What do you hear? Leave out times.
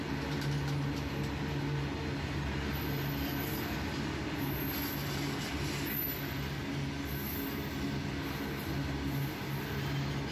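Stone-loaded freight train of BOBYN hopper wagons rolling past close by: a steady rumble of steel wheels on rail.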